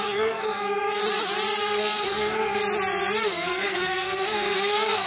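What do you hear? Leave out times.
DJI Spark mini drone's propellers whining steadily, the pitch wavering up and down all the time as the motors change speed to manoeuvre.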